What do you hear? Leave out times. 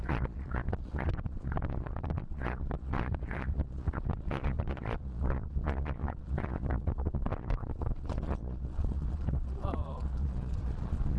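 Wind buffeting a helmet-mounted microphone over the hoofbeats of racehorses galloping on turf.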